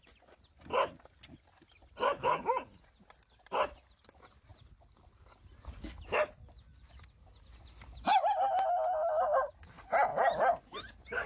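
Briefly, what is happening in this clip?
Several dogs barking and yipping in short, separate bursts.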